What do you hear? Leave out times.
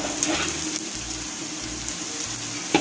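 Julienned ginger sizzling in hot oil in a wok, a steady hiss. A metal ladle scrapes and clinks against the pan a few times as some of the oil is scooped out.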